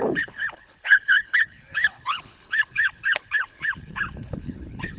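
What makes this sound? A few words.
dog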